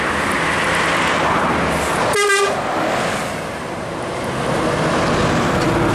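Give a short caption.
Intercity buses passing on a highway: engine running and tyre noise swelling as each bus approaches and passes.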